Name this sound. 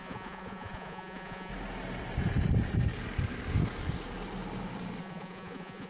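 vehicle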